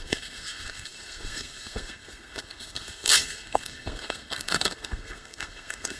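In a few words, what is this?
footsteps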